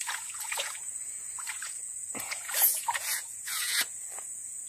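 Water splashing and sloshing in a series of short bursts, the loudest a little before three seconds in, as a hooked climbing perch (pepuyu) thrashes at the surface of the swamp water.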